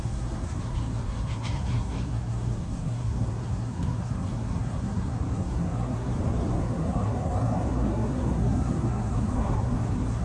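Outdoor ambience dominated by a steady low rumble of wind on the microphone, with a brief run of high chirps about a second in.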